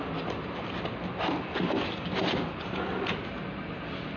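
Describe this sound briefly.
Cardboard box inserts and plastic wrapping being handled: continuous rustling and scraping with many irregular sharp taps and clicks.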